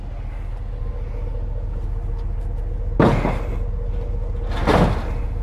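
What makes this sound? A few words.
cinder block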